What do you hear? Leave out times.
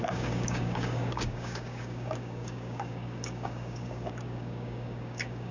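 Close-miked chewing of a mouthful of raw skate (hongeo).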